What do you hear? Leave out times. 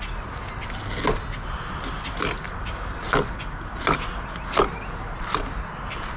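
Knife working through a longnose gar's hard, scaly skin and flesh.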